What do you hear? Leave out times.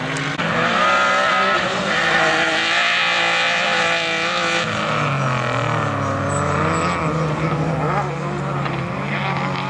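BMW E30 rally car's engine revving hard, its pitch rising and falling over and over as the driver works up and down through the gears and lifts for corners.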